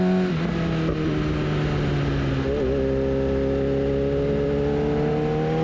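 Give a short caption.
Sportbike engine running under way, its pitch climbing and falling smoothly as it speeds up and slows.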